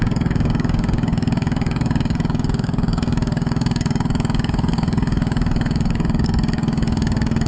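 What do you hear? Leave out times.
Garden tractor engine on a John Deere lawn tractor running steadily.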